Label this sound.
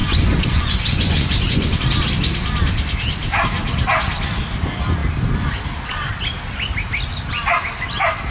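animal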